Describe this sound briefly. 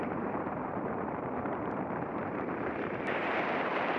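Wind buffeting a paraglider pilot's camera microphone in flight.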